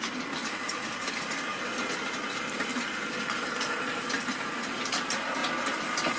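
Model railway goods train running: a steady rolling rumble of small wagon wheels on the track, dotted with frequent little clicks, over a faint steady whine.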